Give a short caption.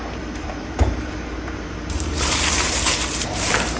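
Thick chili paste for kimchi squelching as a ladle stirs and lifts it in a bowl, with a few light clicks of the ladle against the bowl.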